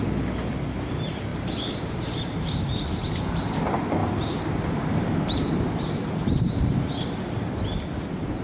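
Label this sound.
bird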